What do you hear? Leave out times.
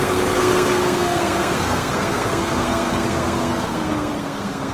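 Mack GU713 tri-axle dump truck's diesel engine and hydraulic hoist running as the dump body tilts up.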